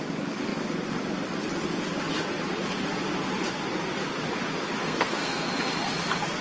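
Steady outdoor background hiss with a wind-like quality. A few faint clicks and a brief high thin tone come about five and a half seconds in.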